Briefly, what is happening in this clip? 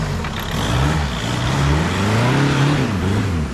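Engine of a tube-frame off-road trial buggy idling steadily.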